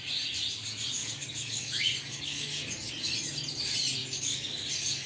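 Birds chirping and chattering continuously, many quick high chirps overlapping, with one louder rising whistle about halfway through.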